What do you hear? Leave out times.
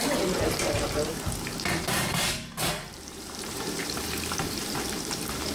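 Coconut-breaded lobster bites deep-frying in a pan of hot oil, a steady crackling sizzle.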